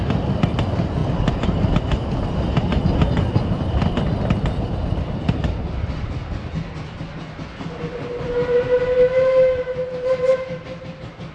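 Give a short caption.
Puffing Billy narrow-gauge steam train. First the carriages rumble and clatter past on the rails.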